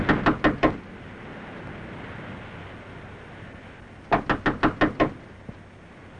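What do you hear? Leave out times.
Surf washing in swells.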